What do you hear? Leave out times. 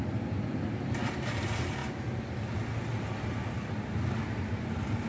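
Steady low rumble of idling motor scooters and nearby traffic.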